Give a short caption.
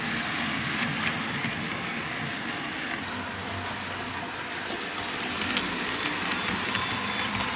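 HO-scale model train running along the track.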